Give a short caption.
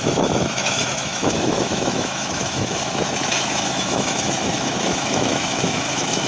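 Small engine of a walk-behind wheat reaper-binder running steadily, growing louder as the machine comes closer.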